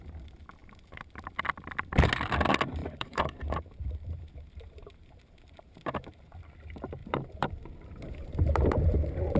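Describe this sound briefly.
Muffled underwater sound from a submerged camera: water moving around the housing, with scattered clicks and knocks throughout.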